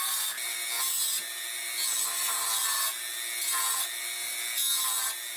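Dremel rotary tool with a cut-off wheel grinding the steel tip of a hex wrench into a tri-wing bit. The motor runs with a steady whine while a gritty grinding hiss swells and fades every second or so as the wheel is pressed onto the metal and eased off.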